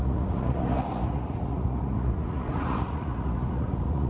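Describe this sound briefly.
Steady road and engine noise of a car being driven, heard from inside the cabin.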